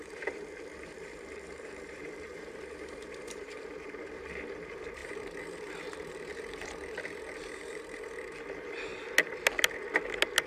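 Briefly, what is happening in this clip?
Riding noise of a road bicycle picked up by a bike-mounted camera.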